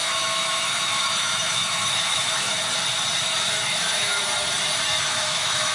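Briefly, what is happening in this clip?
Handheld electric power tool running steadily with a high whine and gritty cutting noise.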